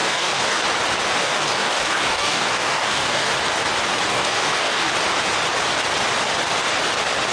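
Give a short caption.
Light rain falling steadily: an even hiss with a few louder drops tapping now and then.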